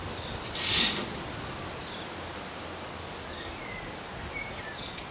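A short, loud mechanical rasp about half a second in, over a steady outdoor background.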